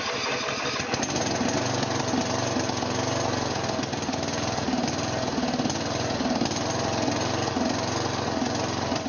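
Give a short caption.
Snapper SR1230 rear-engine rider's Briggs & Stratton engine being started: a few short bursts as it cranks.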